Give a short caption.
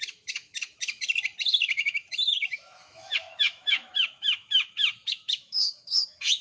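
Long-tailed shrike (cendet) singing.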